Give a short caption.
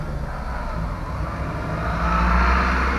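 City street traffic.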